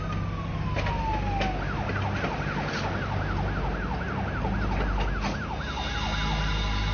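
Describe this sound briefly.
Emergency vehicle siren.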